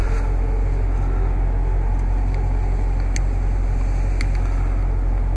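Steady low droning rumble inside a car's cabin, with a few faint light clicks scattered through it.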